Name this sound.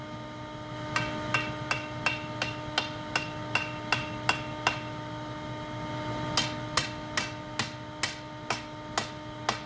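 hammer on anvil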